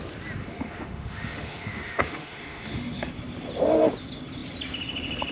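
Birds chirping and calling, with a louder, short harsh call about three and a half seconds in and a few faint clicks.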